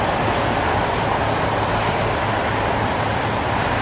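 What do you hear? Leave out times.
Steady hiss of traffic on a rain-wet expressway, tyres on wet pavement mixed with the rain.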